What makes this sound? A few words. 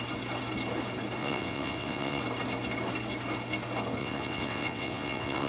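washing machine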